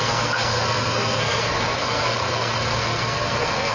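Fire engine idling close by: a loud, steady engine drone with a low hum and a constant whine above it.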